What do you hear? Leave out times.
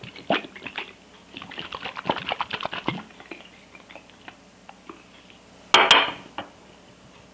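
A glass bottle being handled on a hard tabletop: several sharp glass clinks and knocks, three of them loud.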